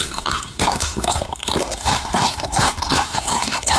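Close-miked chewing of dark-chocolate-coated salted mini pretzels: a steady run of crisp, crackly crunches, about two or three to the second.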